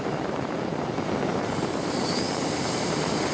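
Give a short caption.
In-car sound of a Ford Sierra RS Cosworth racing car at speed: its turbocharged four-cylinder engine running hard, the note rising and falling through the gears. Over the engine run heavy road and wind noise, a few rising whines, and about five sharp cracks spread through the stretch.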